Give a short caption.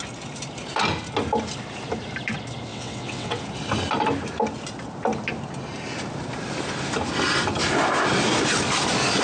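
Hydraulic floor jack being worked under a car: a run of irregular metallic clicks and knocks.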